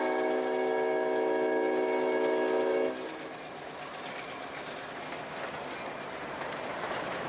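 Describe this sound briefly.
Diesel switcher locomotive's multi-note horn sounding two long blasts and one short one, the pattern that opens a grade-crossing signal. Under it runs the steady noise of the train rolling on the rails.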